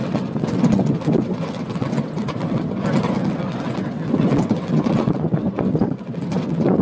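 Open-sided jeep driving over a rough dirt track: vehicle noise with wind buffeting the microphone and frequent jolting knocks from the bumps.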